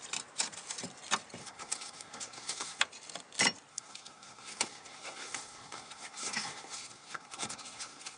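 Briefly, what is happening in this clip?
Irregular small clicks, taps and scrapes of hands working a car's fuel filter and its fuel lines back into place.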